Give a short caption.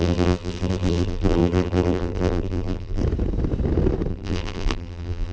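Wind buffeting a camera microphone during a descent under an open parachute canopy: a steady low rushing.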